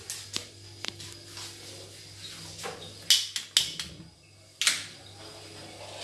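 A hand-held lighter clicking to light a gas stove burner: a few soft clicks, then three loud sharp clicks in the second half, with the gas catching.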